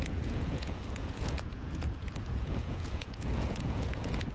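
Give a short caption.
Strong wind rumbling on the microphone over the crash and wash of large storm waves breaking on boulders and a breakwater, with scattered short ticks.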